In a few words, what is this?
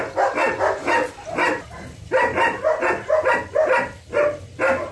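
dog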